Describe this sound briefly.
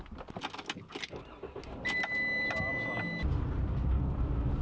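Clicks and knocks of someone getting into a Ram ProMaster van and putting the key in.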